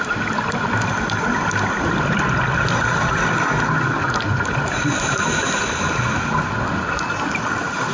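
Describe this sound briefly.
A scuba diver breathing through a regulator, heard underwater through a camera housing.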